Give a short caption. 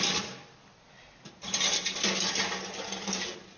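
Sheet-metal stovepipe scraping and rattling as it is twisted and pushed into the collar of a homemade sheet-metal box stove, in three bursts.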